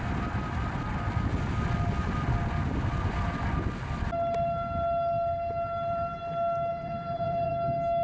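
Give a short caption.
Outdoor tornado warning siren sounding a steady held tone that swells and fades in loudness.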